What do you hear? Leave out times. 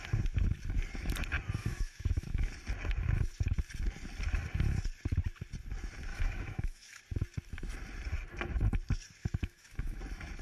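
Cross-country skis sliding and scuffing over packed snow, heard close up from a camera mounted on the ski boot: an uneven, deep rushing broken by frequent knocks and scrapes as the skier strides.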